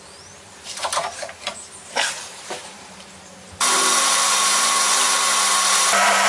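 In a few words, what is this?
drill press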